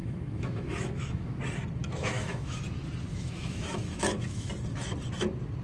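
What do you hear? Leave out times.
Razor-blade scraper scraping paint off a car body panel in short, irregular strokes and clicks, the base coat peeling away easily in strips.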